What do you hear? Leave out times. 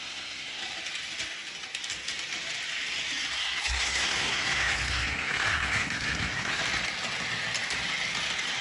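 HO scale Gordon model locomotive running around the track: a steady whir of its small electric motor with rattling and light clicks of the wheels on the rails.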